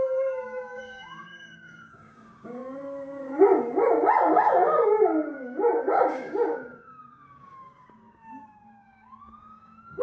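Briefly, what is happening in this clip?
A dog howling in three long bouts along with an ambulance siren's slow rising-and-falling wail.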